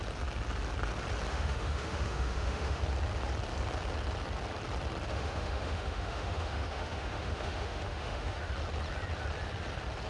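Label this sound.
rain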